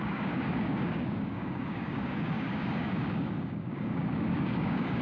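Gloster Meteor twin-jet fighters flying low past, their jet engines making a loud, steady rushing noise.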